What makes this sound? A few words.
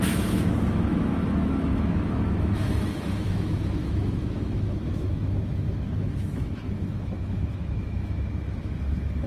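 train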